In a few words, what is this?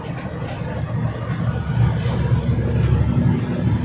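vehicle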